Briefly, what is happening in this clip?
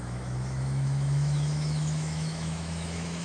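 Steady outdoor background noise with faint, scattered bird calls from a perched flock.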